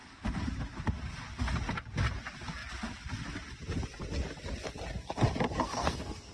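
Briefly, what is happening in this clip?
A plastic kayak hull sliding and scraping down a hill over snow and dry grass, with repeated sudden knocks as it rides over bumps, and wind buffeting the microphone.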